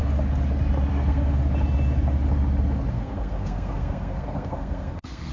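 Vehicle engine and driving noise heard from inside the cabin, a steady low rumble that drops in level about two and a half seconds in, then cuts off abruptly about five seconds in.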